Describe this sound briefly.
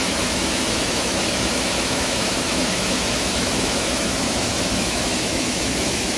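Mountain stream rushing over rocks and pebbles.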